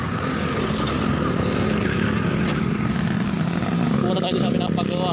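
Steady motor-vehicle noise along a road, a continuous low engine rumble, with a wavering voice briefly near the end.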